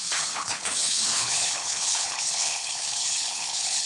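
Small battery toy vacuum cleaner running, a steady whirring hiss with a faint hum under it and a few light clicks.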